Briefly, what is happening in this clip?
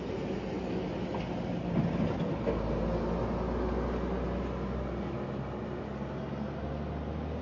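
City street traffic: vehicle engines running and a steady rumble of passing traffic.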